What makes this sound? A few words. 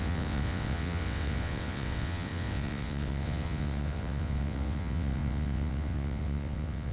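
train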